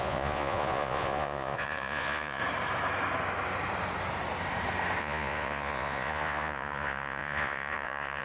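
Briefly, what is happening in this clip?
Steady highway traffic noise: tyres and engines of tractor-trailers and cars on a steep interstate grade, heard from above the road.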